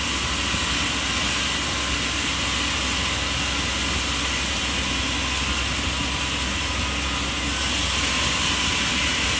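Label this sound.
machinery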